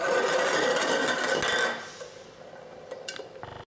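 Empty aluminium soda can rolling across a tabletop, drawn by the static charge on a nearby balloon: a steady rolling rattle for about two seconds, with a sharp knock near the end of the roll, then it goes quiet and the sound cuts off.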